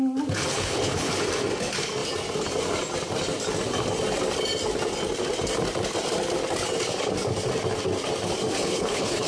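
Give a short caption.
Homemade cardboard toy washing machine running with heavy objects loaded inside: a loud, continuous rattling and clattering as the box shakes.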